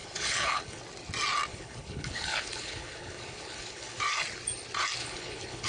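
Metal spoon scraping and stirring eggs and sausage crumbles across a cast iron griddle, in about half a dozen short strokes, over a faint sizzle.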